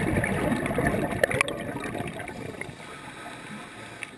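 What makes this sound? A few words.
exhaled bubbles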